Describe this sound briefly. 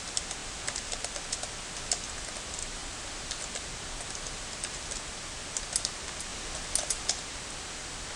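Typing on a computer keyboard: irregular key clicks in short runs with pauses between.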